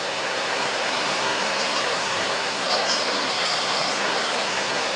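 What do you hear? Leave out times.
Steady outdoor rushing noise, like flowing water.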